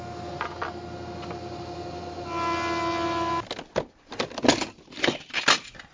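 Thickness planer running with a steady whine, louder for about a second before it cuts off just past the middle. Then a string of sharp knocks and scrapes as the dust cyclone's plastic lid is worked loose on its chip-collection drum.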